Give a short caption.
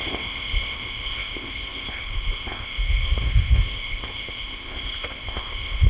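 A steady, shrill chorus of insects, droning on a few fixed high pitches.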